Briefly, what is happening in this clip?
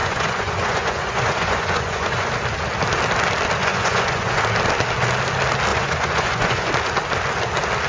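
Steady rain falling on rose bushes and leaves, an even hiss of many drops, with a low rumble underneath.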